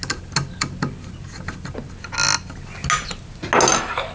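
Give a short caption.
Small metal robot-kit parts (channel plates, screws and a hex key) being handled and fitted on a wooden tabletop: scattered metallic clicks and clinks.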